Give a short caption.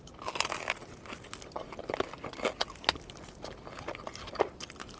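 Close-miked eating of pepperoni pizza: irregular crunchy bites into the crust and wet, crackly chewing.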